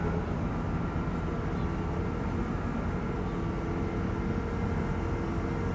berlin: liberdastraße - the city, the country & me: construction site for a new supermarket
excavator disposing the debris of the demolished supermarket
the city, the country & me: march 6, 2012